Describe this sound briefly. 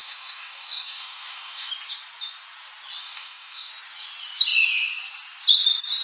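Several songbirds singing over one another.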